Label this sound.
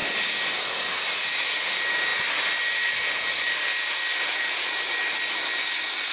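jet engine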